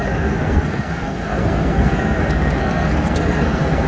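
Steady drone of farm machinery running, with low wind rumble on the microphone and a few faint light clicks.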